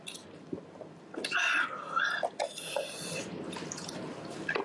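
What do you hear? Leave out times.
Close-up wet chewing and sticky smacking on braised pig's head.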